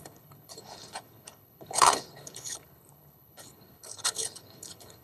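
Mostly near silence, broken by a few faint, short scrapes and clicks of metal parts being handled, the loudest about two seconds in. The sound comes from the thermostat housing bracket being turned around and fitted on a VR6 engine.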